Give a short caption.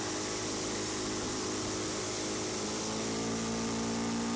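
Johnson 115 outboard motor running at speed under load, towing two tubes.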